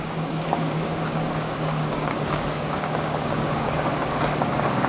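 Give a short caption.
Lamborghini Reventon 6.5-litre V12 engines idling as the cars creep forward at walking pace: a steady, even low drone.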